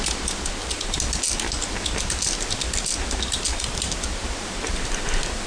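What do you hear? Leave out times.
Typing on a computer keyboard: an irregular run of keystroke clicks.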